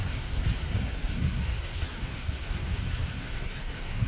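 Wind buffeting the microphone in an uneven low rumble, over a steady hiss of rain.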